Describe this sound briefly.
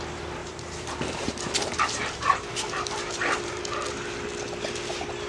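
American bully dogs play-fighting.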